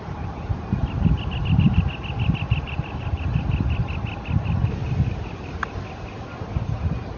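A rapid, even trill of high notes, about six a second, starts about half a second in and fades near the end. Under it runs a low, uneven wind rumble on the microphone, with one sharp click a little before the end.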